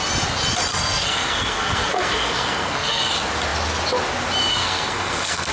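Two short wooden knocks as a 2-by-12 yellow pine board is shifted on a concrete step, about one and a half seconds in and again about three and a half seconds in, over birds chirping and a low steady hum.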